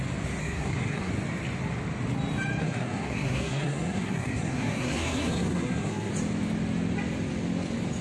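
Street traffic noise: a steady rumble of passing cars and minibuses.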